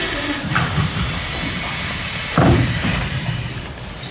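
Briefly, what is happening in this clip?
Small electric drive motors of 1/32 scale radio-controlled farm models whirring over a steady hiss.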